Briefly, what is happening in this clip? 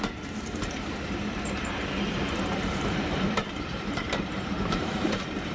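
Passenger train's coaches rolling past at speed, a steady rumble with the wheels clattering over the rail joints.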